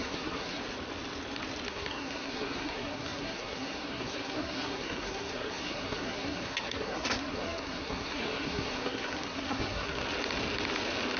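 Mountain bike rolling along an asphalt road, heard from a camera on the bike: steady tyre and wind noise with a faint low hum. A loud sharp click comes about three-quarters of the way in, and a run of quick clicks near the end.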